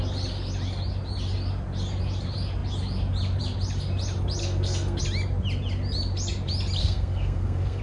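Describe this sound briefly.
Many small birds chirping and singing.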